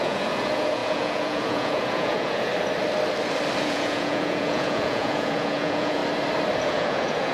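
Radio-controlled hydraulic model Komatsu excavator working, with a whine from its pump coming and going as it digs, over a steady din of hall noise.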